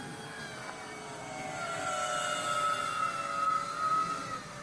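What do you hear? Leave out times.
Electric motor and propeller of an E-flite Cessna 150 radio-controlled model plane whining as it flies past overhead, its pitch shifting up and down.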